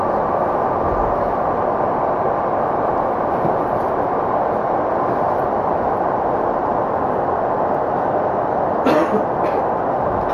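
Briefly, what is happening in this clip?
Cabin running noise of a Tokyu 5050-series commuter train (set 5177F, whose running sound differs from other 5050s): a steady rumble of wheels on rail with a faint thin motor whine, a few short clicks, as the train slows into a station.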